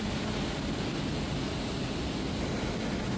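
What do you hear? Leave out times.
Passenger train running beside the platform.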